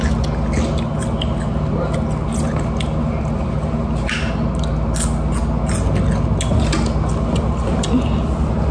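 A person chewing food close to the microphone, with many small wet mouth clicks and one sharper click about four seconds in, over a steady low hum.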